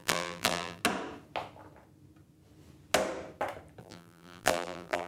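Mallet blows driving a 1-inch chisel down into a pine board, chopping out waste between saw kerfs as the wood splits away. Sharp knocks come in a quick run, pause about a second and a half, then come in another run.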